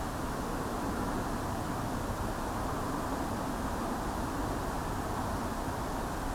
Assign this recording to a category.
Soundscapes > Nature